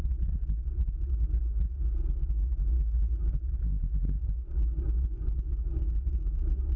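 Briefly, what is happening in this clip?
Steady deep rumble of wind buffeting and road vibration picked up by a handlebar-mounted camera on a road bike climbing a paved hill.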